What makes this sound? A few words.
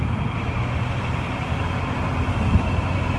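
diesel railcar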